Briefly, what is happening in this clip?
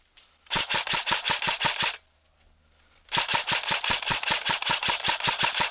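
Airsoft electric AKS-74U replica firing on full auto.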